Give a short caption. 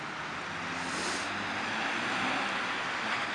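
Road traffic on wet, slushy pavement.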